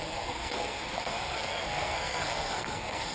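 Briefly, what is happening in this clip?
1/8-scale electric RC off-road buggies running on the dirt track, heard as a steady rushing noise mixed with wind on the microphone.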